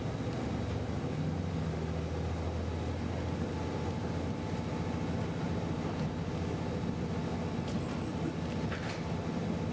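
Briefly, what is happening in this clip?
Cabin sound inside a moving JR KiHa 40 series diesel railcar: the diesel engine runs with a steady low hum over continuous wheel and rail noise, with a few brief high-pitched squeaks along the way.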